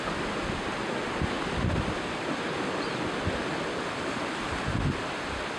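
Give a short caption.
Steady wash of sea surf breaking around coastal rocks, with a few brief low buffets of wind on the microphone.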